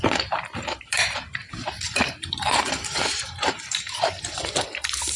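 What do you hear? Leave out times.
A person chewing and crunching mouthfuls of rice noodles and raw vegetables close to the microphone, with irregular sharp clicks of a spoon and fork against a stainless steel tray.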